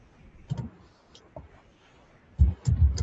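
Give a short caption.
Computer keyboard typing: a couple of single keystrokes.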